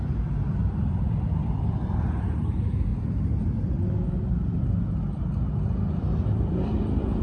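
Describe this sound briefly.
Cars driving past on a multi-lane road, with engine and tyre noise.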